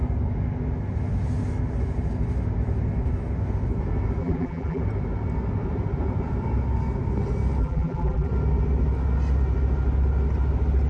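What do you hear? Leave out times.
Greater Anglia passenger train running at speed, heard from inside the carriage.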